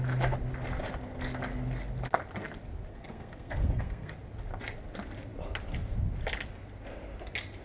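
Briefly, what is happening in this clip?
Footsteps crunching and scuffing on a grit- and debris-covered concrete walkway, with a low rumble underneath.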